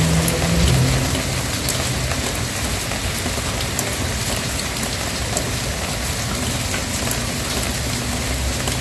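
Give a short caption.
Steady rain falling, an even hiss with scattered drop taps.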